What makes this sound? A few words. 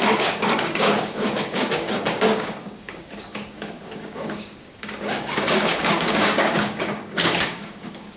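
plastic bag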